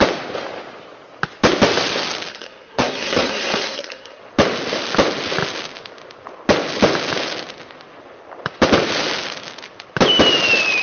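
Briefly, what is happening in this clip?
Russkaya Pirotekhnika 'Alye Parusa' PC6515 fireworks cake, 36 shots of 0.8-inch calibre, firing.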